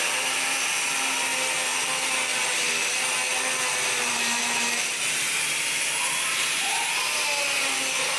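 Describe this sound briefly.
A handheld power tool running continuously, its motor hum wavering slightly in pitch.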